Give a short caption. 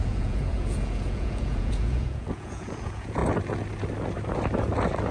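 Pickup truck driving slowly on a rough dirt road, heard from inside the cab.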